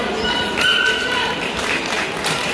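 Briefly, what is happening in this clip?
Dogs barking, several short high-pitched barks over a steady hum of people talking in a large hall.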